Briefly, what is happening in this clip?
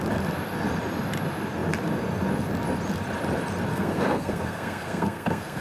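Car driving along a country road, heard from inside the cabin: steady engine and tyre noise with irregular small knocks.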